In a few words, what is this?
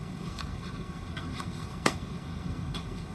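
makeup handling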